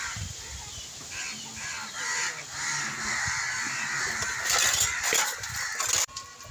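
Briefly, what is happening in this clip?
Crows cawing, a run of short calls one after another.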